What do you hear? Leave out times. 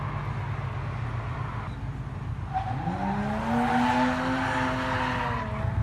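Honda VTEC four-cylinder engines with Fujitsubo Power Getter exhausts rumbling at low revs, echoing in a concrete tunnel.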